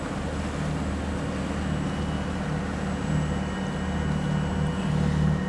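A sailboat's inboard diesel engine running steadily under way, a low hum that swells and fades in an uneven throb.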